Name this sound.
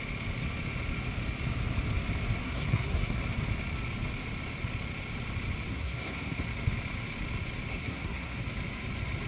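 motorcycle engine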